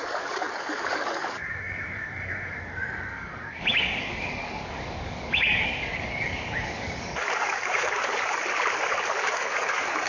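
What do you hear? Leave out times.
Outdoor nature ambience that changes in abrupt steps: stretches of steady rushing noise with small birds chirping.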